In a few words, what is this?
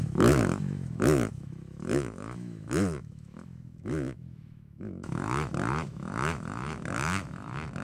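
motorcycle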